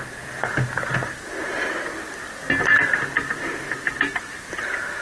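Light metallic clicks and taps of tools and engine parts being handled on a workbench, with a small cluster of them about three seconds in and another just past four seconds.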